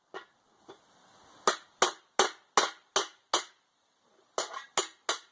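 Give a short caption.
Hammer blows on the top of a steel pipe, driving it down through a hole in a propane-tank forge body.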